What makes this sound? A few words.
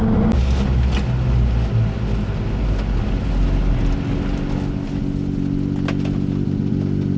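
truck engine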